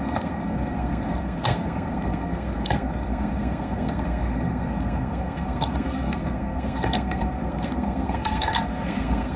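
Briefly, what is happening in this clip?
Irregular light clicks and ticks of a screwdriver turning out the screws of a small portable air compressor's cylinder heads, metal on metal, with a few sharper clicks now and then.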